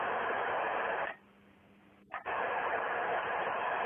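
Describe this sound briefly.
CB radio receiver on the 11 m band giving out loud, steady static hiss.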